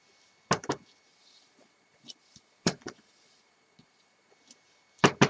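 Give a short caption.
Clear acrylic stamp block and hands knocking and tapping against card and the craft table while stamping: about a dozen short, irregular knocks, some in quick pairs.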